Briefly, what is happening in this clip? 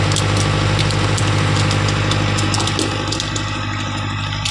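Fishing boat's engine running steadily at idle, a constant low hum. Scattered sharp clicks and taps sit on top of it.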